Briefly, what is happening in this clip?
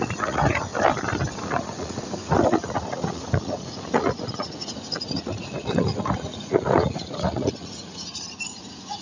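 Komatsu D155A crawler bulldozer running under load as it pushes dirt.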